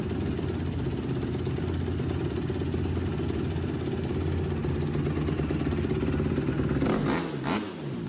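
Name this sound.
dirt bike engine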